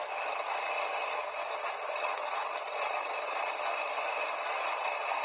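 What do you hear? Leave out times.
Quad bike on the move, heard from an onboard camera: steady rattling and clattering mechanical noise with little low end.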